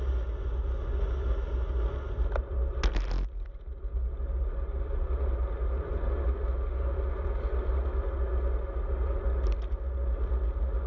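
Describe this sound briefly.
Strong wind buffeting the microphone of a handlebar-mounted action camera while cycling: a loud, continuous low rumble.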